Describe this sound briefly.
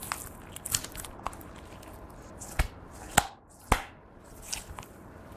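Pink slime, clear slime with makeup mixed in, being stretched, folded and squeezed by hand, giving a stream of small sticky crackles and pops.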